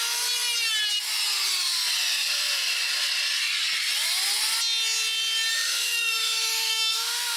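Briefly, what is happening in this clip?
A handheld electric power tool cutting wood. Its motor whine drops in pitch each time it bites into the work and rises again as it eases off.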